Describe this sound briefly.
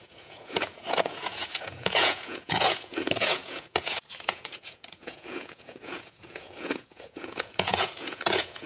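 Close-miked chewing of crushed ice: a rapid, continuous crackle of small crunches.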